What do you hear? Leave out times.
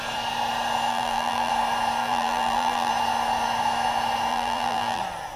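A 1500-watt heat gun blows steadily with a fan whine.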